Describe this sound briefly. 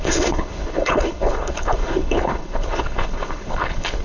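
Close-miked eating sounds.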